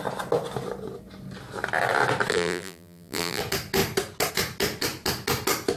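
Scrape and knock of an aluminium tray being turned over onto a plastic plate about two seconds in. Then a quick, even run of sharp taps from a hand striking the bottom of the upturned tray, about six a second, to loosen the set bottle-gourd dough inside.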